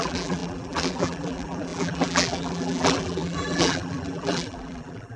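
Passenger train coaches running, heard from an open carriage window: a steady rumble of the running gear with sharp clacks of the wheels over rail joints, about one every 0.7 s, fading a little toward the end.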